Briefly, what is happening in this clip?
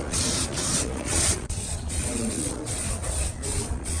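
Aerosol spray-paint can sprayed in many short hissing bursts.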